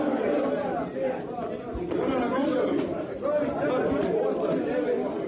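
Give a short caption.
Many men talking over one another at once: indistinct crowd chatter in a large hall.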